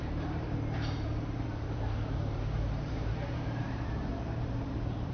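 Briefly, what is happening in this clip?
Steady low engine hum of a car moving slowly along the street, over a murmur of street noise.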